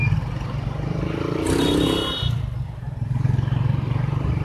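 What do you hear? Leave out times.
Vehicle engine running under steady road and traffic noise, heard from a moving vehicle.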